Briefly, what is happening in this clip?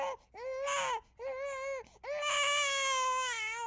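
Baby crying.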